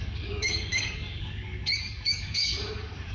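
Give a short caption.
Birds chirping, many short calls one after another, over a low steady rumble.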